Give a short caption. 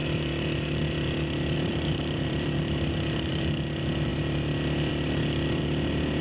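Motorcycle engine running steadily while riding along a mountain highway.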